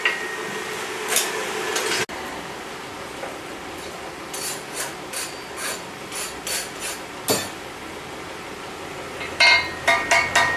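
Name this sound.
hammer on anvil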